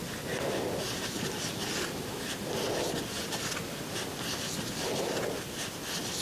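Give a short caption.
Crochet hook and yarn rubbing as single crochet stitches are worked close to a clip-on mic: a faint, continuous rustle and scratch.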